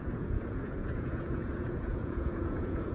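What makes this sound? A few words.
kiddie train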